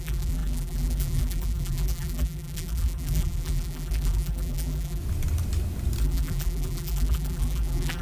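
Typing on a computer keyboard: quick, irregular keystroke clicks throughout, over a low steady hum.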